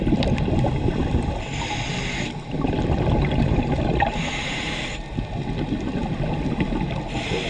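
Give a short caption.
Scuba diver breathing through a regulator underwater.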